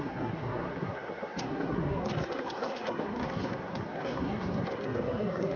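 Shallow stream water trickling steadily, with a short run of small sharp clicks in the middle.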